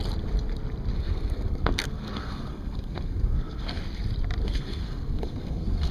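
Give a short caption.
Wind buffeting the microphone of a camera mounted on a Sunfish sailboat under way, over the rush of lake water along the hull.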